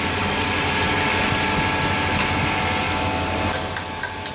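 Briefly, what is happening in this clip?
Continuous namkeen extruder and fryer machine running: a steady motor hum.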